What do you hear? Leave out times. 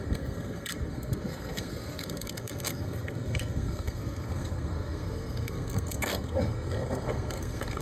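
Gorilla tape being peeled and snipped off vinyl siding: scattered sharp crackles and snaps, a handful of them louder, over a steady low rumble.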